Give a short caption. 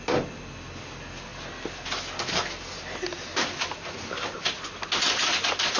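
A single sharp knock.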